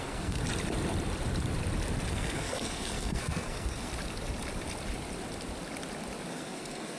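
Wind buffeting the microphone over shallow surf washing around the feet, with a short knock about three seconds in. The wind rumble drops away near the end, leaving the lighter hiss of the water.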